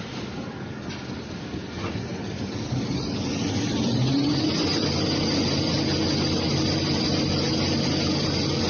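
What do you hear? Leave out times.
Tissue-paper rewinding machine winding a log of toilet or kitchen-towel paper.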